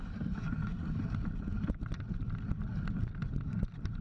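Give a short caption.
Mountain bike riding along a dirt trail, heard from a camera mounted low on the bike by the front tyre: a loud low rumble of wind on the microphone and tyre on dirt, with many small clicks and rattles from the bike.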